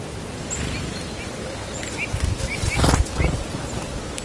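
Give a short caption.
Small songbirds calling faintly: a scatter of short chirps and a couple of thin, high, falling whistles.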